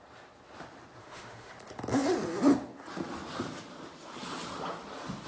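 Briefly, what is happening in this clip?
Rustling of a padded jacket being pulled on and handled.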